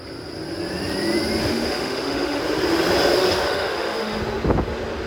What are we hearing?
Soundscapes > Urban
Tram passing Recording 25
The sound comes from a tram moving along steel rails, produced mainly by wheel–rail contact, the electric drive, and braking systems. It is characterized by a low-frequency rolling rumble, and rhythmic rail noise with occasional high-pitched braking squeals as the tram passes. The recording was made outdoors near a tram line in Hervanta, Tampere, using recorder in iPhone 12 Pro Max. The purpose of the recording is to provide a clear example of a large electric vehicle pass-by for basic audio processing and movement-related sound analysis.
Tram, Rail, Train